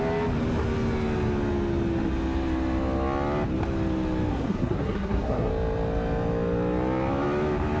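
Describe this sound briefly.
2018 Yamaha R1's crossplane inline-four engine under way, its pitch climbing and dropping several times as the throttle is opened and rolled off.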